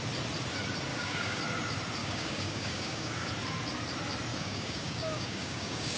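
Steady high-pitched drone of forest insects, with a faint pulsing chirp repeating about three times a second.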